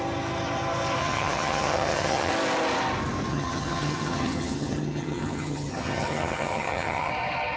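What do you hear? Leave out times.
Freight locomotive air horn sounding a chord in the grade-crossing pattern: a long blast, another long, a short, and a long, each louder as the train approaches.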